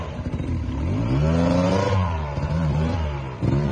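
Sherco 250 enduro bike engine revving up and down several times as the bike is pushed up a steep muddy climb, the highest rise about two seconds in.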